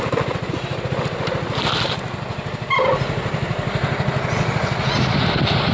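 Hino FM 260 Ti truck's diesel engine running with a steady, even low pulse, getting a little louder toward the end. About three seconds in there is one short, loud, pitched blip.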